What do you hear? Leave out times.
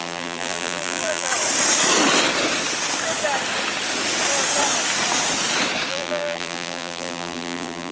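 Outdoor wind ambience.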